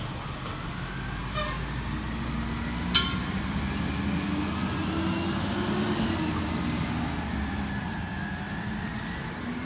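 Garbage truck engine running and revving in the distance, its pitch rising and falling over several seconds, with a single sharp bang about three seconds in.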